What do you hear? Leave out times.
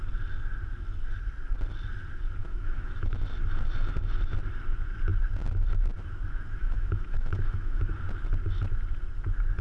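Wind buffeting the microphone of a GoPro on a mountain bike descending a rough dirt and rock trail, over a steady rumble and a constant light rattle from the tyres and bike.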